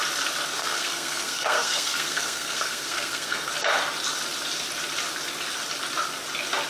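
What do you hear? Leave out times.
Hot coconut oil sizzling steadily in a frying pan where pork chops have been fried, as the chops are lifted out. A few short, louder crackles stand out, about six over the stretch.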